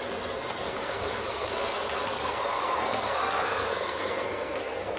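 O gauge electric model trains running on FasTrack O27 track: a steady rush of motor and wheel noise, louder for a second or two near the middle as a locomotive passes close by.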